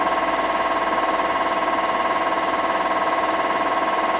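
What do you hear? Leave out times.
Steady buzzing hum made of several fixed tones, unchanging throughout, with nothing else over it.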